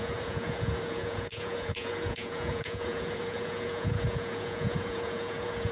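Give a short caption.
Steady mechanical hum with one constant pitch, like a fan motor.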